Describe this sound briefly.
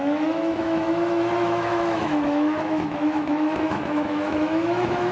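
Turbocharged 1JZ inline-six in a Nissan S13 drift car revving hard during donuts.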